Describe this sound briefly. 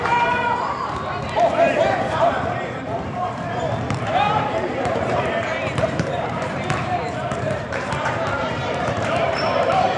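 Basketball bouncing on a gym floor during play in a game, over a steady hubbub of indistinct voices from players and spectators.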